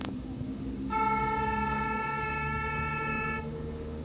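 A horn sounding one long, steady note for about two and a half seconds, starting about half a second in and cutting off suddenly, with a sharp click just before it.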